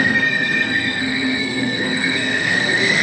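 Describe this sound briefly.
Vivalto double-deck coaches of a regional train rolling past along the platform, with a high, steady squeal from the wheels that slides up and down in pitch over the rumble of the running gear.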